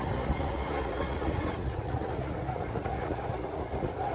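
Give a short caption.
Motorcycle engine running at a steady pace, with wind and the rumble of tyres on a rough gravel road.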